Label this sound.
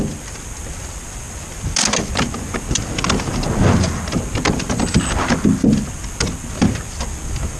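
metal door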